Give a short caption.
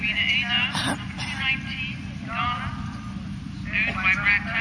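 A steady low rumble runs throughout.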